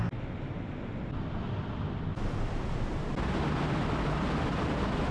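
Rain falling: a steady hiss that becomes fuller and louder about three and a half seconds in.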